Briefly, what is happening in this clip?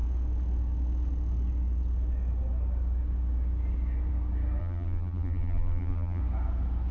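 Ferry's engines running with a steady, even low rumble and a faint hum over it.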